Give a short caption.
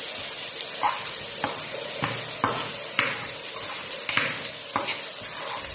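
Rice sautéing in a stainless steel pot with chicken, sizzling steadily.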